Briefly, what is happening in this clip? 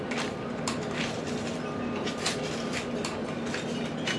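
Light clicks and knocks of objects being handled and fumbled.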